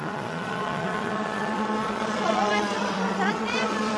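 Several junior racing karts' small two-stroke engines buzzing at high revs. One engine's pitch falls sharply right at the start as it goes by, and there are brief dips and rises in pitch about two and a half seconds in and again near the end.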